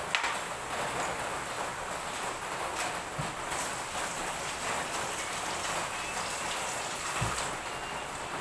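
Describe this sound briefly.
A steady hiss like rain fills the background, with a few distant rooster crows.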